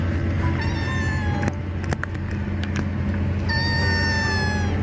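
Kitten meowing three times: high-pitched meows that each fall in pitch, the third, a little past halfway, the longest.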